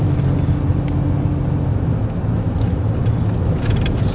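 Inside a moving car at low speed: the steady low hum of the engine together with tyre and road noise.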